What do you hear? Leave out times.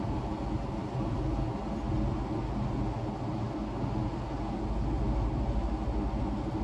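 Heavy diesel engine of a crane running steadily, heard from inside its cab, with a deep rumble and a steady drone.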